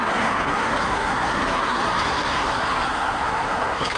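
Road traffic noise from a dual carriageway: a steady hiss of tyres on tarmac that slowly fades.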